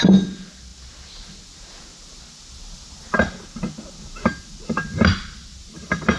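Steel parts of a truck transmission's range synchronizer clinking and knocking together on a workbench as the hub is worked down over the synchronizer pins and springs. A loud metallic clank with a brief ring comes just after the start, then scattered clicks and knocks, with a quick run of them near the end.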